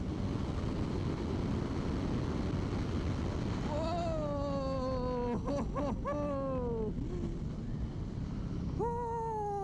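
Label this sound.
motorcycle engine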